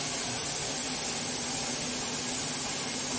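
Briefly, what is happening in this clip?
High-speed tape slitting and rewinding machine running steadily as it slits paper tape into narrow strips: a constant rushing noise over a low, even hum.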